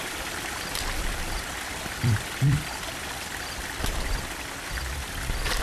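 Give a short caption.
A stream runs steadily.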